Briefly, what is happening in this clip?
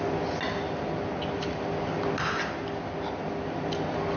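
Wooden chopsticks stirring noodles in a ceramic bowl, with scattered light clicks and taps against the bowl, over a steady background hum.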